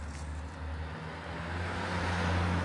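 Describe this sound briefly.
A car passing close by on a city street.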